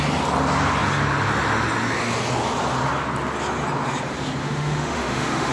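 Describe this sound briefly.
Road traffic.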